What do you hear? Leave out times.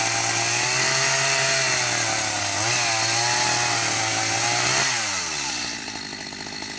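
Two-stroke chainsaw cutting through fallen branches, its engine pitch wavering under load.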